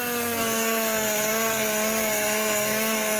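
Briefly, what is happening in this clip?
Palm orbital sander running against a car's painted body panel, its motor whine dipping and rising as it is pressed and moved, over a steady rubbing hiss of the pad on the paint. It is scuffing the paint dull as prep before custom graphics are painted on.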